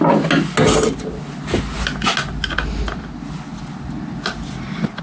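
Scattered clicks and light knocks of a screwdriver and hands working on a powered speaker's amplifier board and heatsink, the loudest knock about half a second in.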